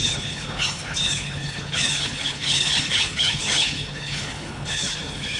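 Baby macaque squealing: short, high-pitched calls that rise and fall in pitch, coming singly about a second apart, then in a rapid, overlapping flurry between about one and a half and three and a half seconds in.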